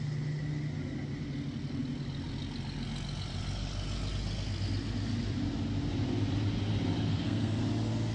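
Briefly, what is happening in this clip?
Road traffic: cars and pickup trucks driving through an intersection with their engines running.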